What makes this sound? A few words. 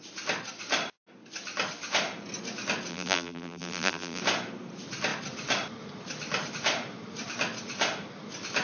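hammer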